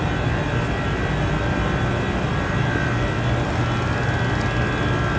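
Steady low mechanical drone with a hum and an even rush of noise, the background of a large factory hall.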